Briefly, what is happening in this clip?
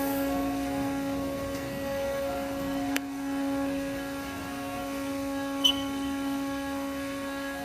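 Steady electrical hum with a fixed pitch and a string of overtones from a powered-up Haas VF-2 CNC machining centre idling, its spindle not turning.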